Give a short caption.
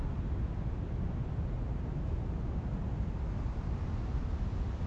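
Steady rushing roar of a large waterfall in full monsoon flow, with wind buffeting the microphone and adding an uneven low rumble.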